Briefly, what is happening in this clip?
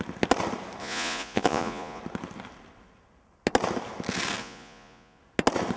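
Cat 2 19-shot firework barrage (combination roman candle) firing.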